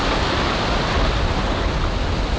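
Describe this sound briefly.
Steady wind buffeting the microphone over crashing surf and choppy water, with a powerboat running at speed and its hull throwing spray.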